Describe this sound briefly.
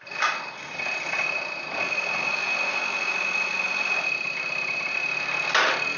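Footsteps and small knocks, a short rattle.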